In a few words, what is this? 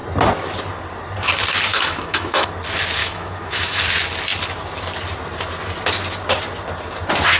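hair styler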